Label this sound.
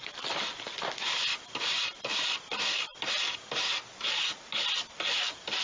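brush scrubbing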